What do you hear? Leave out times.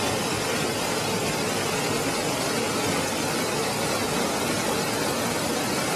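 Small river waterfall pouring over rock into a pool, heard close up: a steady, even rush of falling water.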